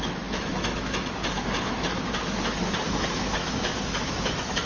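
Case steam traction engine under way, its exhaust chuffing in an even rhythm of about three to four beats a second over a steady hiss of escaping steam.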